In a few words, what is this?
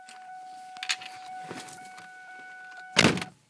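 car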